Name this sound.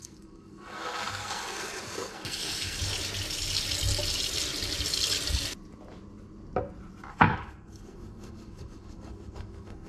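tap water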